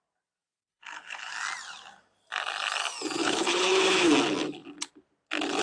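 Makita M8104B 430 W corded hammer drill boring into a block of wood. It runs in three trigger pulls: a short burst about a second in, a longer run from about two and a half seconds in during which the motor pitch dips and recovers under load, and a restart near the end.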